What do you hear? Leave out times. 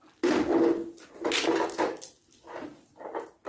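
Plastic toys being handled and moved about: scattered light knocks and clatters.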